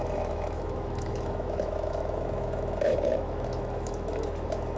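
Handling at a toilet's water supply line connection and a plastic cup held under it: a few small clicks and a louder scrape about three seconds in, over a steady low hum.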